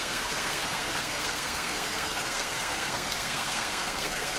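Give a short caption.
Steady rain falling, an even, unbroken hiss of many drops.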